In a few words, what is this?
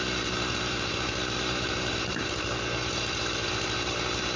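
chainsaw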